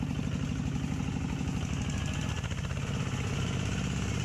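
Small motorbike engine running steadily with a rapid, even firing pulse. The engine note shifts slightly about one and a half seconds in.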